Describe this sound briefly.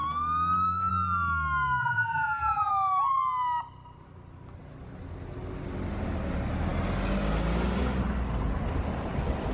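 Ambulance siren on a wail cycle.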